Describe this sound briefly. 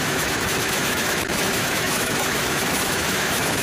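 Offshore powerboat's engines running, a loud, steady, crackling rumble that overloads the camera's microphone.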